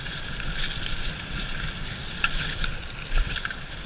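Wind buffeting the microphone and knobby tyres rolling over a dirt trail as a mountain bike rides fast downhill, with short clicks and rattles from the bike over bumps.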